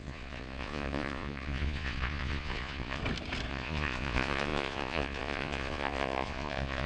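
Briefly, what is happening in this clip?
Mountain bike descending a dirt singletrack: wind buffeting the microphone and tyres rolling over the trail, with frequent short rattles and knocks from the bike over bumps.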